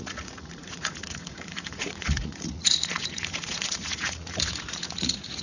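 Small clicks, ticks and crackles of metal fishing pliers working tangled lure hooks out of a spotted bass's mouth. A dull thump comes a little under two and a half seconds in, with a sharp click just after.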